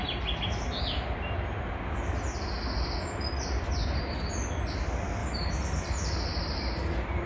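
Songbirds singing: a quick run of repeated notes at the start, then overlapping high, thin trilled phrases, over a steady low outdoor background rumble.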